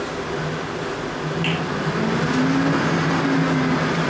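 A single sharp click about one and a half seconds in as a camera with lens and flash is handled, with a low steady hum coming in just after.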